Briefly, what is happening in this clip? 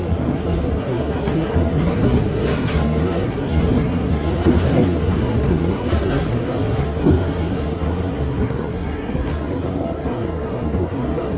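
New York City subway car running, heard from inside: a steady rumble of wheels on the track.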